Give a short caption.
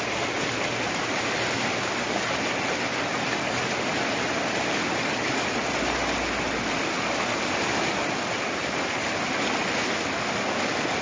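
Muddy flood and debris flow rushing past in a steady torrent of water and mud.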